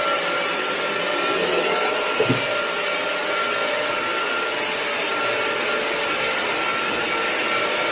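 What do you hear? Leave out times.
Eureka Forbes Euroclean Mop n Vac wet-and-dry floor cleaner running steadily with a high whine.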